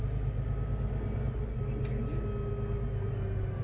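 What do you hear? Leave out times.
VDL DB300 double-deck bus with a Cummins ISBe 6.7-litre six-cylinder diesel and Voith DIWA automatic gearbox, running with a heavy low rumble. Engine and driveline whines fall and rise again as the speed changes, with a few light rattles.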